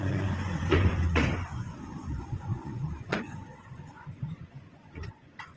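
Car heard from inside the cabin as it drives up out of a car park: a low engine hum, then two thumps about half a second apart as the tyres cross the drain grating at the top of the ramp. A single sharp click follows a little past the middle, with a few faint ticks near the end.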